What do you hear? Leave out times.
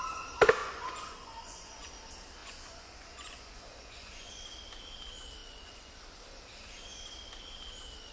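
Tropical forest ambience with several birds giving drawn-out whistles.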